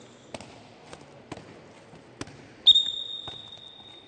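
Handballs being passed, bounced and caught, a soft slap about every half-second. About two and a half seconds in comes a loud metallic bang that rings on in one high tone and fades over nearly two seconds.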